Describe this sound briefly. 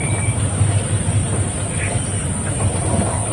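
A steady high-pitched insect drone, like crickets, over the soft sizzle of khaja pastries frying in oil in a steel kadai.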